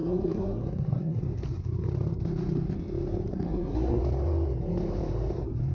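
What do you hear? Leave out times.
Off-road vehicle engine running steadily under load on a rocky trail, with scattered clatter, knocks and scrapes from the rough ground.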